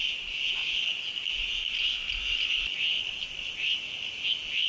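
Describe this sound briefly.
Rainforest ambience: a steady, high-pitched chorus of calling animals, with short louder chirps rising out of it here and there.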